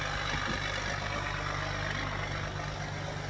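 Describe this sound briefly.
A large engine idling steadily: a low, even hum under a broad rumble.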